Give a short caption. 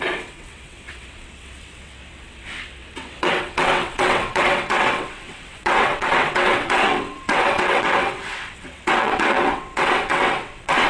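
Hand hammer beating out dents in a dented excavator cover panel laid on a steel plate.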